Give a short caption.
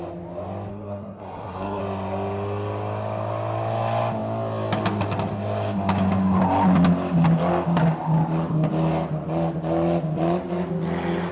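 Banger racing cars' engines running around an oval track.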